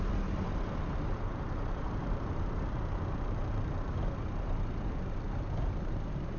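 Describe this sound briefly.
Car driving through city traffic: steady road and engine noise.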